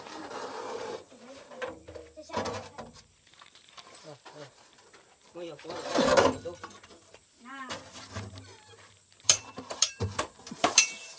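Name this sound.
tyre tools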